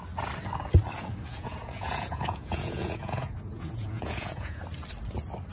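Low, roar-like growling and scraping, with one sharp thump about a second in.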